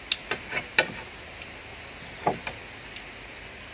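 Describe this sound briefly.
Eating sounds of someone chewing and tearing steamed chicken meat by hand.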